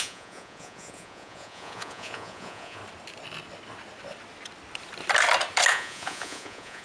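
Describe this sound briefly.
Hard plastic pieces of a Trixie level 2 dog strategy game clicking and clattering as a dog noses at the sliders, cones and lids to get at hidden treats.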